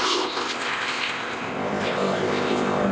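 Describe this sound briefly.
Several race cars passing at speed, engines revving.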